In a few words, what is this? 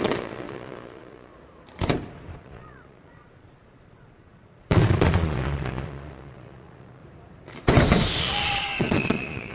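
fireworks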